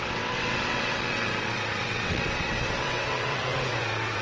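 Jeep Cherokee's engine held at steady revs as it churns through deep mud.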